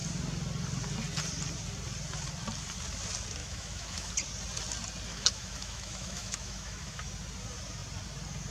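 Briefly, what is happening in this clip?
Outdoor background noise: a steady low rumble under a faint high hiss.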